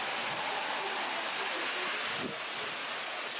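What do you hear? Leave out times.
Heavy wind-driven rain from a hurricane rainband pouring down: a loud, steady rushing hiss.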